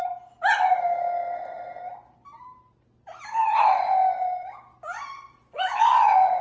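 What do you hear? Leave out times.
French bulldog howling: a run of about six long calls after a short pause, each starting high and sliding down to a held tone.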